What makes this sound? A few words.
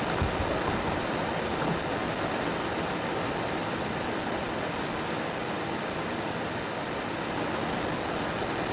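rain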